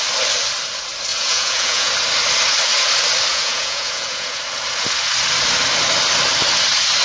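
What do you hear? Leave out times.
Hot water poured into semolina roasted golden in hot oil, sizzling and bubbling hard in a pan as it is stirred with a wooden spatula; the sizzle swells and eases.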